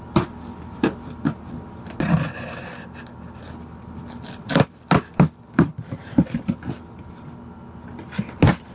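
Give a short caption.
Cardboard box being unpacked by hand: scattered sharp knocks, taps and scrapes of cardboard and items being handled.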